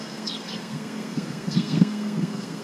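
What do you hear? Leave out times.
Steady hum of a hovering camera drone's propellers, with a bird repeatedly giving pairs of short downward-sliding chirps.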